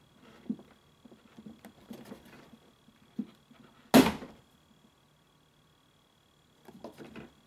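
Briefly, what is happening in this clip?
Plastic rear diffuser being pried and pulled off a Camaro's bumper by hand. Irregular plastic knocks, clicks and scraping are heard as the panel and its retaining clips work loose.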